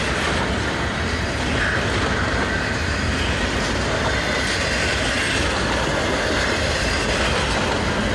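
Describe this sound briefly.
Double-stack intermodal freight train's container-laden well cars rolling past at close range, a steady low rumble and rattle of car bodies and steel wheels on the rails.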